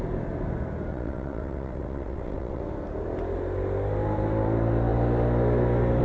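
Motor scooter engine under way, with low wind rumble. About halfway through it accelerates with a rising whine for about three seconds, then the throttle is shut and the whine drops away suddenly.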